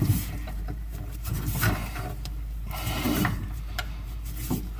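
Handling noise of a pop-up sink drain's linkage being fitted: several short knocks and clicks about a second apart, with light rubbing, as the rubber connector is worked onto the pivot rod and lift rod.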